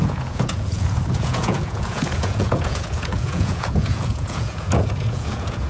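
Irregular hollow knocks and thumps from a small metal rowboat's hull as people step into it and it is handled. There is a loud knock at the start and another about five seconds in.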